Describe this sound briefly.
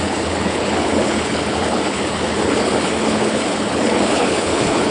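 Concept2 SkiErg's flywheel fan spinning under repeated double-pole pulls: a steady rush of air that grows a little louder as the pace builds.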